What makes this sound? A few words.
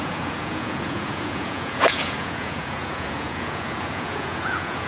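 golf club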